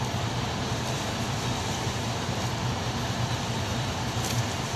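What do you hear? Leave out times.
Steady low drone of a large passenger ship's engines as the ship gets under way from the quay, over a broad wash of harbour noise.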